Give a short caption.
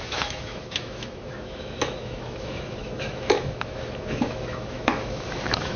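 Spatula stirring sugar and vanilla into pudding in a stainless steel mixing bowl, scraping and knocking against the metal with several sharp clinks, over a low steady hum.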